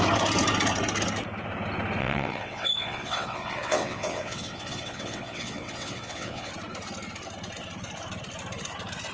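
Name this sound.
tractor engine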